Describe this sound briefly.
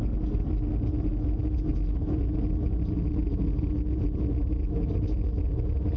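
Loud, steady low rumble with a droning hum running through it. This is the unexplained noise the household fears is coming close, and one of them takes part of it for wind.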